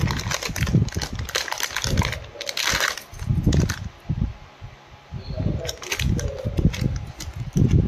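Metal jewellery being handled: light clicks and clinks among dull handling bumps, with a short rustle about two and a half seconds in.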